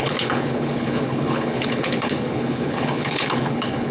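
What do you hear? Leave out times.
Scattered light plastic clicks, some in quick little clusters, as the needles of an Ultimate Sweater Machine knitting machine are worked by hand one at a time, knitting back stitches and pushing needles into working position.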